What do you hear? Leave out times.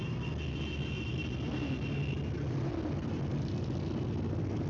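A procession of motorcycles, a trike and scooters passing at low speed, engines running and revving. Over it a loud whine rises, holds and falls in pitch over and over.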